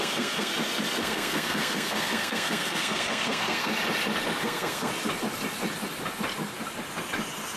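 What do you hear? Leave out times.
Steam locomotive No 3 Twizell sounds a short whistle blast.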